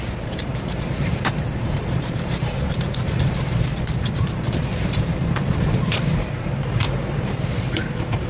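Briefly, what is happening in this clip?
Hand vegetable peeler scraping strips of skin off zucchini: irregular light scrapes and clicks over a steady low hum.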